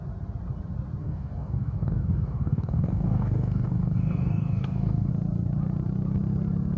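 A motor vehicle's engine running as a steady low rumble, getting louder about two seconds in and holding there.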